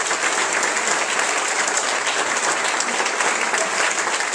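An audience applauding, many hands clapping at a steady level.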